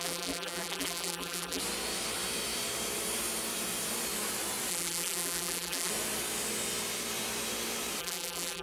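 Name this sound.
table saw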